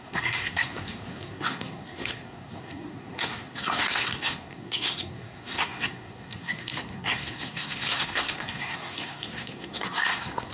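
Irregular crackling and rustling of dry leaf litter, in scattered short crackles with a louder cluster about three and a half seconds in and a longer stretch of rustling a few seconds later.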